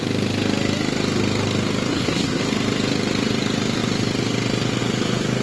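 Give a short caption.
Small engine of a mini jeep running steadily as it drives along a paved road.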